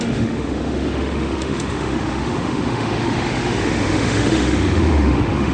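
Road traffic crossing a level crossing: a car drives over, then a diesel double-decker bus approaches, its engine drone growing louder.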